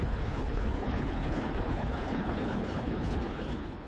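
Wind buffeting a handlebar-mounted action camera's microphone while cycling through city traffic: a loud, steady rushing noise, heaviest in the low end.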